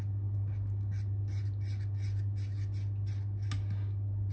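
Metal spoon scraping around a stainless steel saucepan as a thick caramel mixture of butter and condensed milk is stirred continuously, about three scrapes a second, over a steady low hum.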